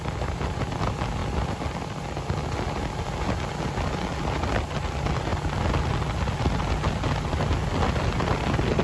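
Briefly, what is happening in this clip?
Outboard motor driving a motorboat at speed, a steady drone mixed with wind buffeting the microphone and the rush of the wake.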